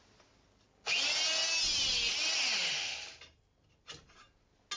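VEVOR MHP-20 900 W electric hydraulic hole punch switching on with a sudden start about a second in and running for about two and a half seconds as it drives a 20 mm punch through steel flat bar, its pitch falling as it loads up before it stops. A few light clicks follow.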